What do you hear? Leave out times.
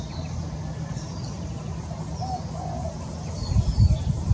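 Australian wood duck ducklings peeping: scattered short, high, falling chirps.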